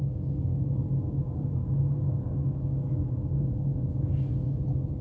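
Steady low hum of room background noise, with a faint brief rustle about four seconds in and a small click near the end.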